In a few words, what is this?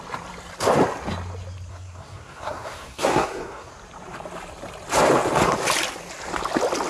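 water splashing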